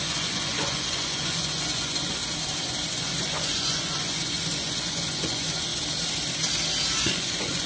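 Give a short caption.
Bandsaw ripping a thick block of wood: a steady hiss of the blade cutting through the grain over a low hum from the machine.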